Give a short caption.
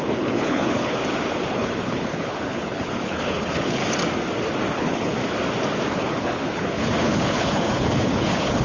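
Sea surf washing steadily onto the shore, rising and falling in slow swells, with wind buffeting the microphone.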